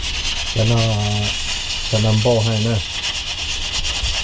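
Pressure cooker venting steam through its weighted regulator: a steady loud hiss with a fast, even pulsing as the weight rocks. This is the sign that the cooker is up to pressure.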